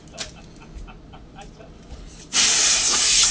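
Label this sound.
aerosol can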